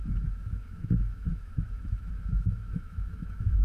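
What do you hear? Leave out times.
ATV engine running as it climbs a rough rocky trail, its pitch rising and falling with the throttle.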